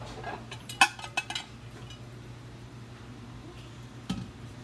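Kitchen tongs clinking against the stainless steel inner pot of an Instant Pot as cooked chicken is lifted out. There is one sharp clink about a second in and a few lighter ones just after it, then a dull knock near the end, over a steady low hum.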